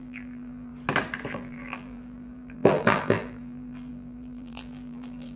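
Raw eggs being cracked against the rim of a plastic mixing bowl: a quick group of taps and shell cracks about half a second in, and a louder group about two and a half seconds in. A steady low hum runs underneath.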